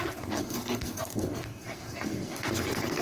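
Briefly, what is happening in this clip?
Small dogs panting quickly and faintly while playing, with a few light clicks.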